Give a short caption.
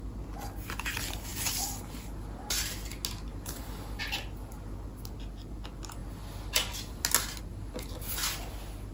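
Paper greeting cards being handled, with faint rustles of card stock and a few sharp light clicks as a card is fitted into a small metal wire clip.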